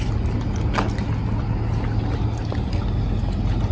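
Steady low drone of a motorboat engine running on the water, with a faint click about a second in.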